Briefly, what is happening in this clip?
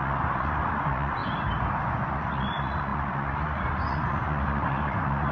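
Outdoor field ambience.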